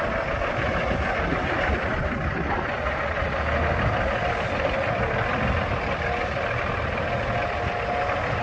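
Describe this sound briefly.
The Cummins diesel engine of a 2006 International 9400i truck idling steadily just after start-up.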